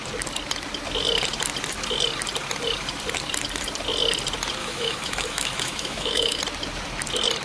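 Wet concrete pouring and dribbling from a toy cement mixer's chute onto a plastic deck, with many small wet clicks and splats. A soft sound repeats about once a second behind it.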